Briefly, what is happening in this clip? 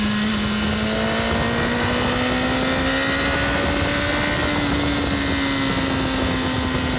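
BMW S1000RR's inline-four engine running at a steady engine speed.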